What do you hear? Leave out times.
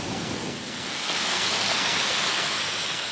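Mountain stream rushing and splashing over boulders, a steady loud rush of white water.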